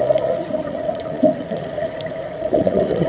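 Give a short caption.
Scuba diver breathing out through a regulator underwater.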